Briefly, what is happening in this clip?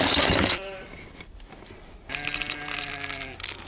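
Dog-proof raccoon traps and their chains rattling and clinking as one is pulled out of a plastic tote.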